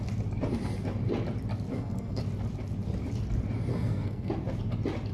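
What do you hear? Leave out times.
Person biting and chewing boiled corn on the cob: irregular short, sharp mouth clicks over a steady low hum.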